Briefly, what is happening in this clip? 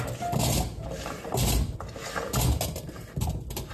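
Kitchen prep sounds: sharp knocks of a knife and utensils on a wooden cutting board, with the clatter of cookware.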